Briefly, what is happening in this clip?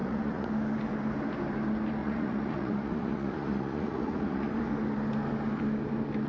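A steady low mechanical hum, holding two unchanging pitches, over outdoor street noise.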